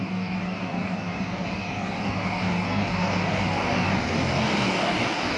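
Tractor diesel engine running steadily and getting gradually louder as the tractor draws close. Its low hum changes a little under four and a half seconds in.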